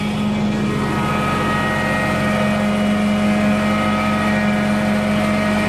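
Carpet-cleaning extraction machine running steadily at a loud, constant hum, with fainter whining tones above it.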